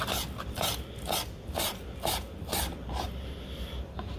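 A knife chopping raw beef on a wooden cutting board: steady knocks of the blade on the board, about two a second, growing fainter after about three seconds.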